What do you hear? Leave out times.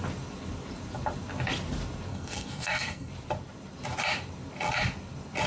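Knife slicing an onion on a wooden cutting board.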